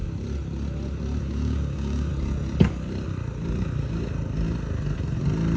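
The small single-cylinder four-stroke engine of a 1985 Honda ATC70 three-wheeler runs as it is ridden, its pitch wavering a little. Two sharp clicks come about three seconds apart.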